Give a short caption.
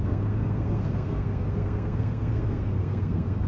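SsangYong Rexton SUV driving slowly on a dirt forest track: steady engine hum with tyre and road noise and some wind on the microphone.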